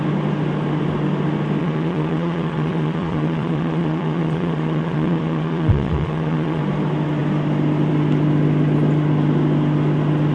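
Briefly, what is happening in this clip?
Steady hum of aquarium equipment: an air pump's low drone under a constant hiss of bubbling from the air line.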